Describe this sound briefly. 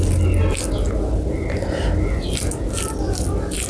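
Close-miked fingers kneading rice with curry gravy, making soft wet squelches and scattered small clicks over a steady low hum.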